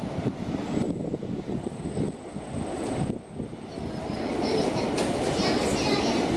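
Osaka Municipal Subway Chuo Line train running on the rails past the station, a steady rumble of wheels and motors. A thin high whine sounds for a couple of seconds early on. From about four seconds in the rail noise grows louder, with high, uneven squealing.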